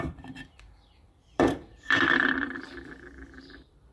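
Metal paint tin being handled: a few small clicks, a sharp knock, then a louder metallic clatter about halfway through that rings on for about a second and a half as it fades.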